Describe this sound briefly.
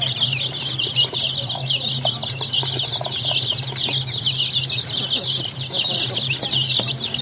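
A brood of chicks peeping constantly in a dense, high-pitched chorus as they feed.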